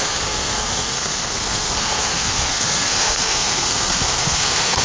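Heavy rain pouring down onto floodwater, a steady hiss with no let-up, with one sharp tick near the end.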